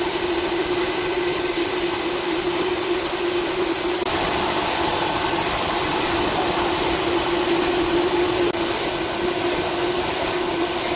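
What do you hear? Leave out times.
Large band sawmill running and sawing through a thick log: a steady mechanical whir and hiss from the blade and wheels. The sound changes abruptly several times.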